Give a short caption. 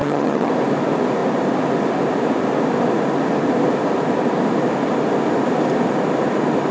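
Steady engine and airflow noise heard inside the passenger cabin of an Airbus A320 in its climb after takeoff.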